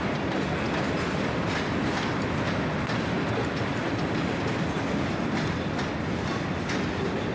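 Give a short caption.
A freight train of double-stack container well cars rolling past with a steady rumble of wheels on rail.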